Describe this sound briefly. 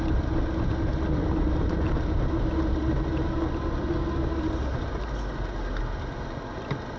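Car engine revving under load while the wheels, fitted with homemade snow chain bracelets, churn through deep snow with knocks and clatter, heard from inside the car.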